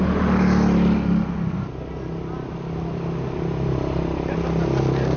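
Small motorcycle engines passing close by: one fades away about one and a half seconds in, and another draws nearer and grows louder toward the end.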